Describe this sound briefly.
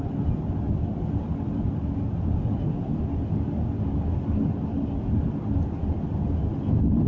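Car cabin road noise at dual-carriageway speed: a steady low rumble of tyres and engine.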